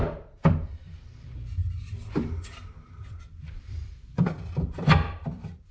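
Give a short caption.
Pine boards being set down and knocked into place, a series of knocks and thuds.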